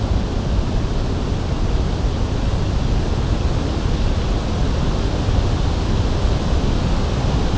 Chaumont-Gistoux, Belgique - Poplars
Wind in the poplars in the Tout-Vent street, the leaves are noisy. The name means "all the winds".
Chaumont-Gistoux, Belgium, 10 September 2016, ~12:00